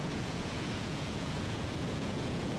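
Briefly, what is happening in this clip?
Ocean waves crashing and washing ashore as a steady rush of surf.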